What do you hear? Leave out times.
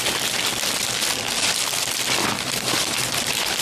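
Plastic mailer bag crinkling and rustling as a parcel is opened and a shoe box unpacked.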